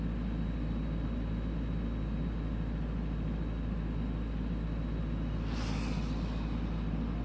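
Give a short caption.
Steady drone of a gas-engine wood chipper running, with a low hum underneath.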